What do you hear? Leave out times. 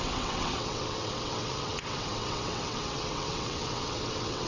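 Pasta-making plant machinery running: the steady hum and whir of the macaroni extruder and its cutter.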